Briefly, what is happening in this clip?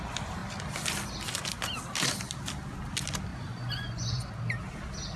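Steady low background hum, like distant traffic.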